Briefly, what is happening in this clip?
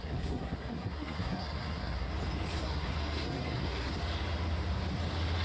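Loaded covered hopper cars roll past with steady wheel-on-rail noise and some wheel squeal.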